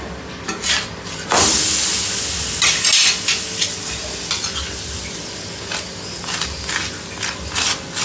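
A parotta frying in butter on a hot flat griddle pan. A sudden loud sizzle starts about a second in and fades over the next few seconds, with a metal spatula scraping and tapping on the pan.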